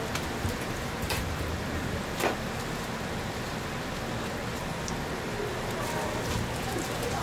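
Hotteok pancakes deep-frying in hot oil: a steady sizzle, with a few sharp clicks, the loudest about two seconds in.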